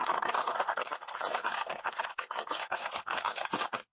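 Wet, paint-coated wooden beads rolling and clicking against each other and the paper bowl as it is swirled: a dense, continuous rattle of small clicks that stops suddenly at the end.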